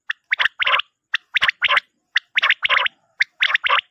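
Recorded common quail calls used as a hunting lure. Each phrase is a short note followed by a quick rattle of notes, repeating about once a second.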